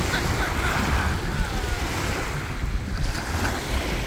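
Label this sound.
waves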